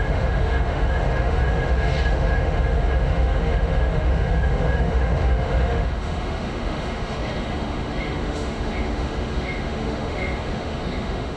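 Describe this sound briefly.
Diesel locomotives idling.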